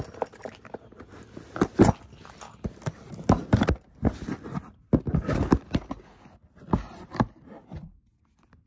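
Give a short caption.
Cardboard box and plastic packaging being handled.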